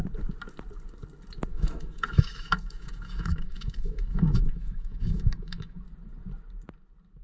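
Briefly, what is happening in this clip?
Underwater sound through an action camera's waterproof housing during a breath-hold dive: a low, muffled rumble of water and the diver's movement.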